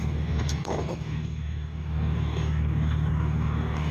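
1999 Bentley Arnage's V8 engine idling steadily, with a brief tap about a second in.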